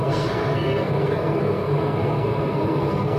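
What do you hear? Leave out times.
A running machine's steady hum, level throughout.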